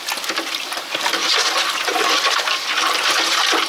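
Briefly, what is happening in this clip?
A pipe stirring bitumen lumps in petrol in a bucket: irregular scraping and clicking with liquid sloshing. The bitumen at the bottom is not yet dissolved.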